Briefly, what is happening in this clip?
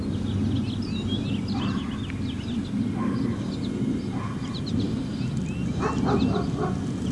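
Birds chirping and a dog barking at irregular intervals over a steady low rumble.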